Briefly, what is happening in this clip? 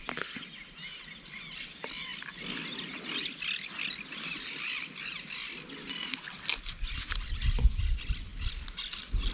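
Chattering birds and a high, evenly ticking insect trill in the background.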